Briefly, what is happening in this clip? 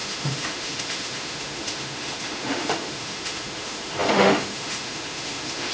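Breaded okra frying in hot oil in a cast iron skillet: a steady sizzle with scattered crackles and pops.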